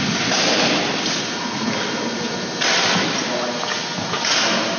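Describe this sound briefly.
Two drill rifles being handled in an armed drill routine: a string of sharp, irregular slaps and knocks of hands and rifles.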